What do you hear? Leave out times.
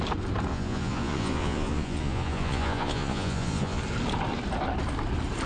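Wind buffeting an action camera's microphone on a mountain bike descent, over a steady rumble of tyres on a rough, stony trail with the bike rattling and knocking.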